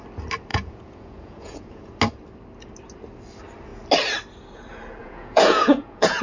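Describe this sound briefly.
A person chewing noodles and fresh red chili, with small wet mouth clicks.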